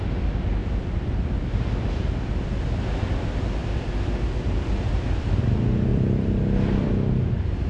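Wind buffeting the microphone over open water, with a low engine drone underneath that swells for a couple of seconds about six seconds in.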